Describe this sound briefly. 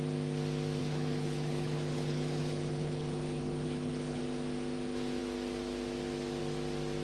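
A steady, unchanging hum made of several held tones at once.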